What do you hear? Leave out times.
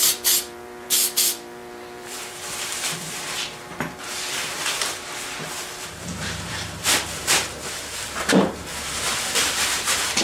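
Aerosol spray can hissing in one long burst.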